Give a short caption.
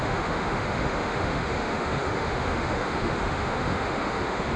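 Mountain torrent rushing over rocks: a steady, even rush of water.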